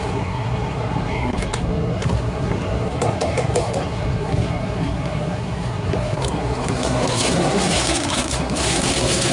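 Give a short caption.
A steady low hum.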